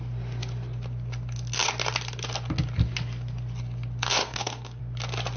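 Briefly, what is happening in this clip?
Photocard pack wrappers being handled and torn open by hand.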